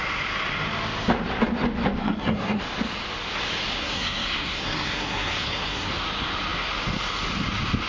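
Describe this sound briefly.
Steam hissing steadily from an LMS Class 5 (Black Five) steam locomotive.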